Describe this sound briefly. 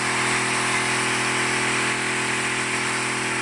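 Battery-powered agricultural spray pump running with a steady hum, with the loud hiss of a fine mist jetting from a brass spray nozzle.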